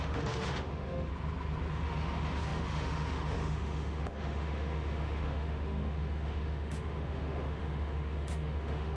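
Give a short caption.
A heavy truck's engine running on the road, a steady low drone.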